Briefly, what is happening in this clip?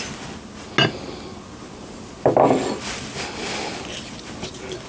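Kitchen utensils and bowls being handled while thick batter is mixed: a measuring cup and spatula clinking and scraping against a glass mixing bowl and ceramic bowls.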